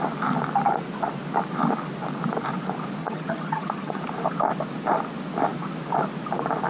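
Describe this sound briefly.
Underwater clicks and pops from tench and bream feeding in the bottom sediment.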